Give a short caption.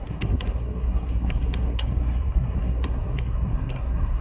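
Outdoor street ambience: a steady low rumble, like distant road traffic, with frequent light irregular ticks over it.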